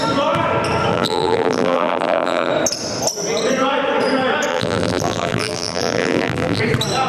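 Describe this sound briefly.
Live court sound of a basketball game in a large gym: a basketball bouncing on the hardwood floor, with players' voices calling out across the hall.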